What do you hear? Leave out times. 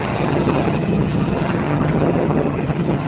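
Wind buffeting the microphone of a bike-mounted camera and the riding noise of a mountain bike descending a dirt downhill trail, a loud rush that surges and eases with speed.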